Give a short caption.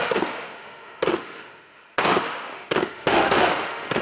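Category 4 colour mine to pastel crossette firework firing shot after shot.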